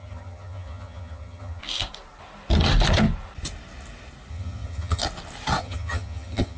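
A crisp piped cookie bitten with a loud crunch about two seconds in, followed by scattered smaller crunching clicks.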